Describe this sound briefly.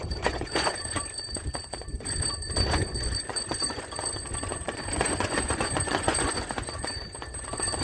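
An alarm ringing.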